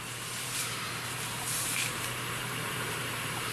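A steady low hum with a few faint soft ticks and rustles from wooden knitting needles and yarn being handled.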